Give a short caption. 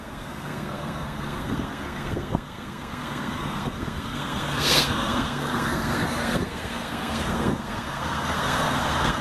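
A motor vehicle engine running steadily with road noise.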